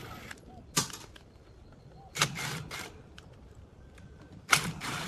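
Cordless driver running in short bursts on the rusty bolts that hold the motor of an old industrial fan to its wire guard, about four bursts of a second or less each.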